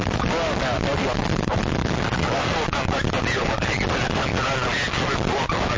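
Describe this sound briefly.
Soyuz rocket engines firing at liftoff.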